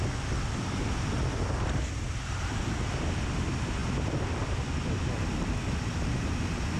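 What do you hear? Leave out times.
Motorcycle riding on a rain-wet road.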